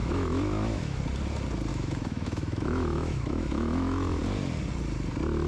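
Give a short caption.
Off-road dirt bike engine revving hard and easing off again and again.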